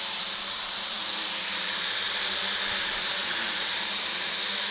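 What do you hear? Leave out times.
SY X25 toy quadcopter's four propellers and motors running steadily as it hovers, a high whirring hiss over a low hum.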